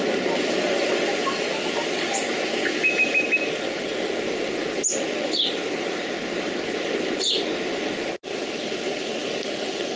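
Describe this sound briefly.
Outdoor garden birdsong: scattered short high chirps and quick runs of notes.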